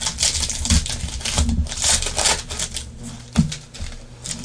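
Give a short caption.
Foil trading-card pack wrappers being torn open and crinkled by hand, in repeated bursts of tearing and rustling, with occasional sharp taps.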